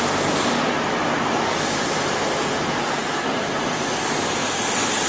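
CrossCountry HST coaches rolling slowly past a platform as the train arrives: a steady rumble and rush of wheels on rail.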